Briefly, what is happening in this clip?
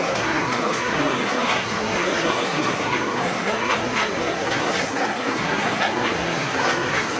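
Mine train cars running on rails through a rock tunnel: a steady loud rumble and rattle, with frequent clicks of the wheels over the track.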